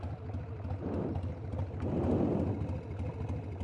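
1999 Harley-Davidson Sportster 1200's air-cooled V-twin engine running steadily at low speed, swelling a little in loudness around the middle.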